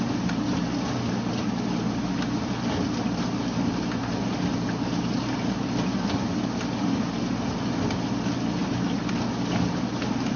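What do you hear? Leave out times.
Weima industrial shredder running steadily under load as it shreds clothing and textiles: a continuous low drone of motor and rotor, even throughout, with no distinct impacts.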